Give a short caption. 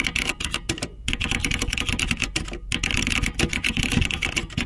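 Fast keyboard typing.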